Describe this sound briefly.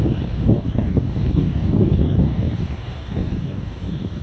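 Wind buffeting the microphone in gusts, a loud low rumble rising and falling in waves.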